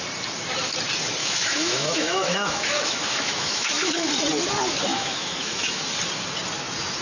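Two short bouts of wavering, pitch-bending vocal sounds, about one and a half and three and a half seconds in, with a few sharp clicks among them, over faint outdoor background noise.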